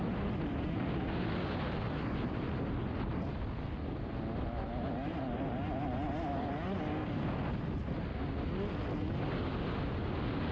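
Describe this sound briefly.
Motocross dirt bike engine running hard under racing throttle, its pitch wobbling quickly and rising and falling as the rider works the throttle and gears.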